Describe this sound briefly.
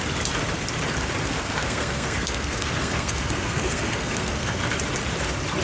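Steady rain falling on grass and a puddle: an even hiss scattered with many small, sharp drop ticks, over a steady low rumble.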